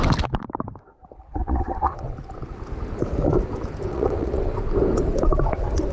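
Wind and splashing water on an action camera's microphone at the surface. About half a second in, the camera goes underwater and the sound turns to a muffled underwater rumble, with scattered clicks and gurgling bubbles.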